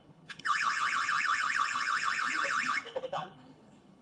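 Security alarm host's siren going off, a loud, fast, repeating warble lasting a little over two seconds before it cuts off, with a short chirp just before it starts and another just after it stops. It is the alarm being triggered: the door magnetic sensor opened while the system is armed in Away mode.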